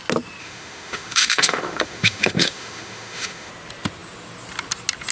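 Light metallic clicks and clinks of small metal things being handled, an irregular series with the loudest cluster about one to two and a half seconds in.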